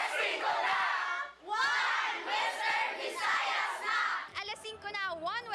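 A large group of people shouting together in unison, two long shouts with a short break between them, followed near the end by a single woman calling out excitedly into a microphone.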